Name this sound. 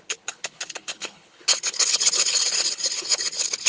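digging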